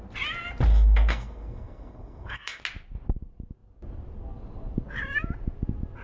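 A cat meowing repeatedly in short calls. A loud low thump comes about half a second in, with small clicks and taps later on.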